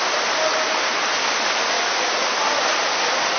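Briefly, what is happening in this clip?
Waterfall water rushing in a steady, even hiss.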